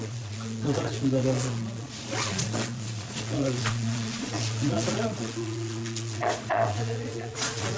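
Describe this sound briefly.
People speaking in a small room over a steady low hum.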